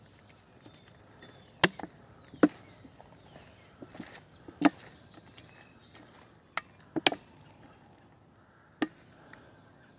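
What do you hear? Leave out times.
Several short, sharp clicks and knocks scattered over a faint background hiss.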